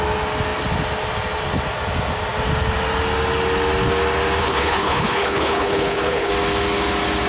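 Jeep Wrangler Rubicon's engine running steadily at low revs while crawling under load up a rock slope, its note rising slightly about two and a half seconds in.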